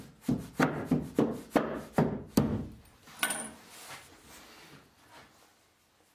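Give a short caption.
Pine clamp bars knocking and rubbing against wood and threaded steel rods as they are slid into place over a glued-up panel: a run of rapid knocks and scrapes, a lull.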